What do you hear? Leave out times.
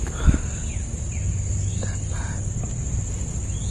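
Field ambience of an insect trilling steadily on one high note, with scattered short bird chirps and a low rumble on the microphone.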